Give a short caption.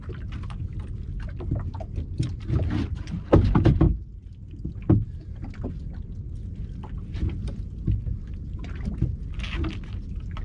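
Wind on the microphone and water lapping a small boat's hull, with knocks and rattles of a wire crab pot being handled and baited on deck.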